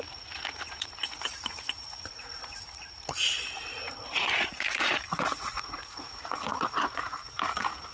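Footsteps and rustling crunches over leaf litter and rocky ground: scattered clicks and scrapes, with louder bunches of crunching about halfway through and again near the end, and a faint steady high-pitched tone behind them.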